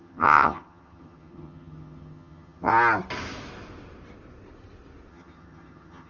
La tigresa Rita se muestra algo celosa cuando alguien visita a su vecino Tipsy, el león, e intenta llamar la atención.